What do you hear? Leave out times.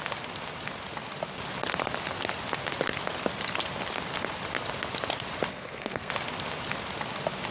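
Rain falling.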